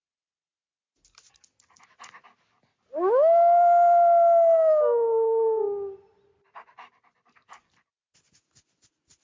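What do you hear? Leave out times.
Timber wolf howling.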